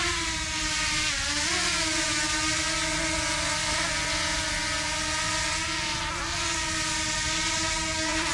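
Small quadcopter drone's propellers humming steadily, with the pitch dipping and recovering briefly twice as it adjusts. Low wind rumble lies underneath.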